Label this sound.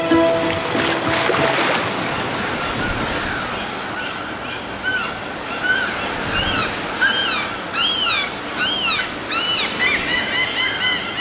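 birds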